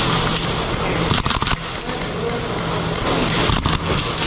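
Airsoft guns firing: a quick burst of several sharp shots about a second in, and another single shot near the end, over steady hiss and a low hum.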